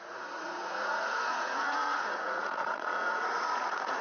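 2014 Porsche Cayman's 2.7-litre flat-six accelerating hard, heard from inside the cabin with the windows down. The revs climb through first gear, a quick PDK upshift to second comes about two seconds in, and the revs then climb again.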